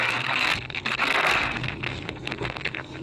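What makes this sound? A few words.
wind noise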